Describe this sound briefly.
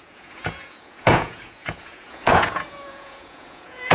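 Cleaver chopping pig trotters on a chopping board: seven heavy single blows at uneven intervals, several of them loud.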